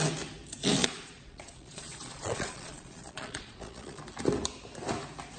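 Cardboard book mailer rustling and scraping as it is torn open and handled and a book is slid out, in several short scrapes, the loudest at the start and about half a second in.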